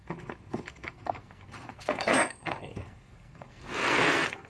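Steel sockets and wrenches clinking and rattling in a metal tool box as it is handled: a run of light clicks, then a sharper metal clank about two seconds in with a brief ring, and a short scraping noise near the end.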